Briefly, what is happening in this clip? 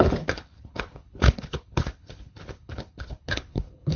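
A deck of oracle cards being shuffled by hand: a quick, irregular run of card clicks and taps.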